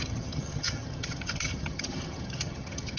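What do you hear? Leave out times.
Hands cracking and peeling the shells of grilled crayfish: irregular sharp crunches and snaps, with some chewing.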